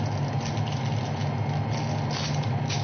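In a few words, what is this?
plastic wrapper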